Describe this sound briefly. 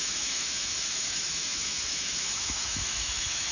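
Air hissing steadily out of a 4WD tyre through its inflation hose as the ARB LINX pressure control deflates it from 50 psi towards a 45 psi target.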